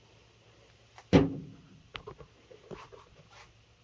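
One sharp, loud knock about one and a half seconds in, followed by a few light clicks and taps of handling.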